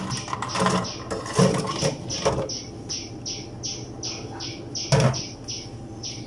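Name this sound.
eggs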